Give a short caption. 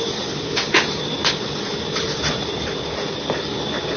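Pen tip scratching and ticking on paper while letters are written by hand: a quick, irregular run of short strokes, with a few sharper taps as the pen is set down, over a faint steady hiss.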